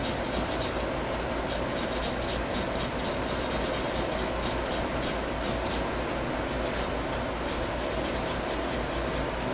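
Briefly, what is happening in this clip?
Teal felt-tip marker scratching on paper in runs of quick back-and-forth strokes as a letter is coloured in, with a few short pauses between runs.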